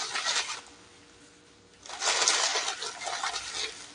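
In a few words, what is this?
food wrapper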